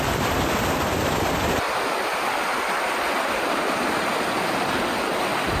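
Snow-fed alpine stream rushing and splashing over granite boulders in small cascades, a steady rush of water. About two seconds in, the low rumble drops away and the water sounds lighter.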